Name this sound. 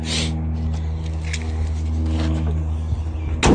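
car slam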